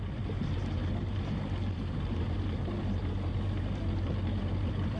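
70 hp Evinrude outboard motor running steadily, a constant low hum over a rushing noise, on a test run after a screw on its fuel pump was tightened to stop it starving for fuel.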